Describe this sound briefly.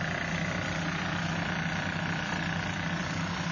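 Engine running steadily, a constant low hum with a broad noisy wash over it.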